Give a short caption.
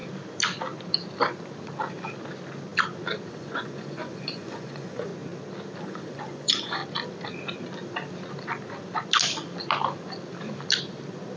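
A person chewing a mouthful of koi sabai nang, lime-cured beef tripe salad, close to the microphone.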